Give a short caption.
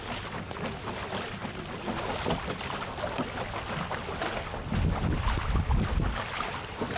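Dragon boat paddling.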